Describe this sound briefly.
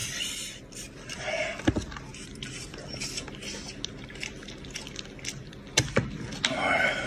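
Close-up eating sounds: wet chewing, sucking and smacking as meat is eaten off a cooked goat's head by hand, with a few sharp clicks as the bones are pulled apart.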